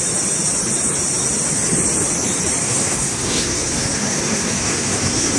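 Steady high-pitched hiss of forest ambience, with faint low rustling and a single faint click about three and a half seconds in.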